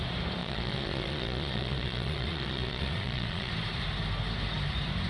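Steady low rumble of distant engine noise.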